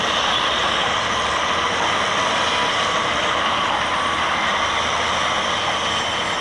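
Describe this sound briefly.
Diesel engines of heavy earthmoving machines, a crawler bulldozer and wheeled motor scrapers, running steadily as they work. It is one continuous mechanical noise with no pauses.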